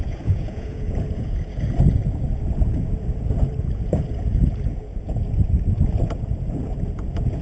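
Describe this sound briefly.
Wind buffeting the microphone of a small boat drifting at sea, with water slapping against the hull in uneven gusts and a few short knocks.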